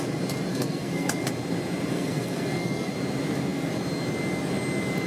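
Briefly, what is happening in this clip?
Cabin noise of an Embraer E190 airliner in flight, heard from inside: its GE CF34 turbofan engines and the airflow make a steady low rumble, with a thin steady whine above it.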